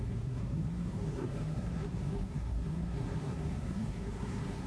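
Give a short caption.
Continuous low rumbling of thunder from a supercell thunderstorm, rolling on without a break and holding a steady loudness.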